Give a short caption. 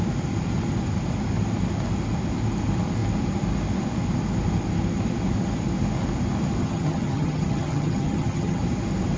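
Cabin sound of an ANA Boeing 737-800 on final approach, its CFM56 engines and the airflow giving a steady drone.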